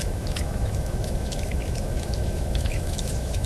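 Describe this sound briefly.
Red fox chewing and crunching food from the ground, a scatter of small sharp clicks over a steady low rumble and hiss from the trail camera's microphone.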